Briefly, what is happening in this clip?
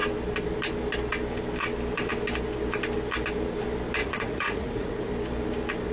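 Irregular sharp clicks and ticks as the tuning knob of an Emerson 505 tube radio is turned across the dial, over a steady mains hum.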